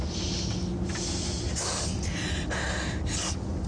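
Several short, irregular noisy breaths or gasps, the loudest about two seconds in, over the steady low rumble of a car's cabin.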